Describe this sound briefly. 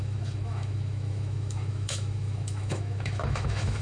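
Knife trimming the spiny edges off an aloe vera leaf: faint irregular cutting clicks and scrapes.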